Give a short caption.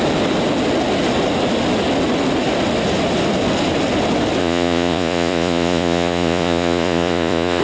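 UH-60 Black Hawk helicopter in flight, heard from inside the cabin by the open door.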